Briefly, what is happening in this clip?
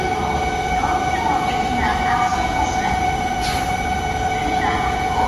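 E4 Series double-decker Shinkansen standing at the platform, giving off a steady, even high-pitched hum with overtones over a low rumble, with a child's voice heard now and then.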